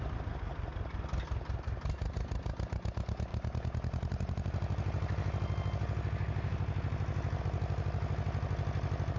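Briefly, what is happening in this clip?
Ursus C-335 tractor's two-cylinder diesel engine running steadily.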